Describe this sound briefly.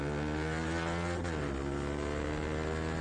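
Bajaj Pulsar NS200's single-cylinder engine accelerating through the gears.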